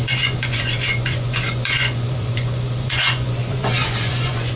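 A porcelain soup spoon and a metal spoon clink and scrape against a stainless steel mixing bowl as oyster sauce is scraped into white batter and stirred. A quick run of clinks comes over the first two seconds, two more a little after three seconds, then a soft scraping swish. A steady low hum runs underneath.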